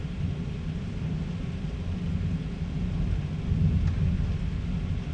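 Deep rumble of a severe thunderstorm, swelling suddenly and again about three and a half seconds in, over a faint steady hiss.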